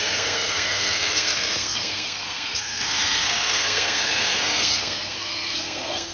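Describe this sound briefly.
Carpet extractor's hand tool drawn stroke by stroke across carpeted stairs.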